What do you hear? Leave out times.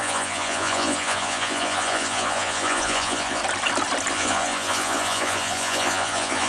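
Water trickling and splashing steadily down the tiers of a Kelkay Easy Fountain Walnut Cascade, a tree-stump-shaped cascade water feature, and falling into its pool.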